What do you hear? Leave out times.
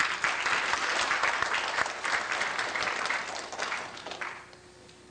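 Audience applauding.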